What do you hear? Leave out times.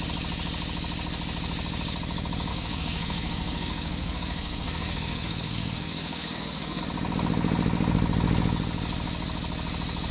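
Large circular table saw, belt-driven by a stationary engine, ripping a coconut-wood beam: the engine runs steadily throughout under a high hiss of the blade cutting.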